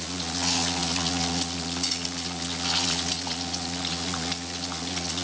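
Chicken curry sizzling and bubbling in a large metal kadhai as a metal spatula stirs it, with scattered clicks and scrapes against the pan. A steady low hum runs underneath.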